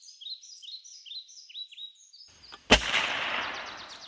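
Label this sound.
bird, gunshot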